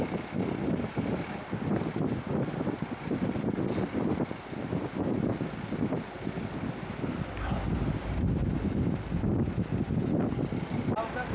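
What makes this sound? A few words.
wind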